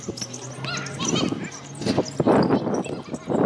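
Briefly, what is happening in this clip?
People's voices calling out and shouting in irregular bursts.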